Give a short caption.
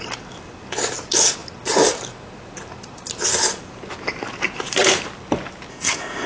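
A person chewing and biting mouthfuls of kimchi fried rice and seaweed, with wet mouth noises and a few sharp smacks at irregular intervals.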